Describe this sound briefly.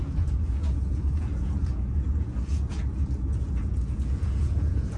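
Steady low rumble of an ICE train's running gear as it pulls out at low speed, heard from inside the carriage, with light scattered clicks and rattles.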